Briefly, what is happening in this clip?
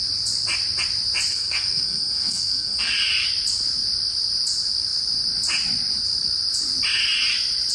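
Steady high-pitched chorus of crickets and other insects.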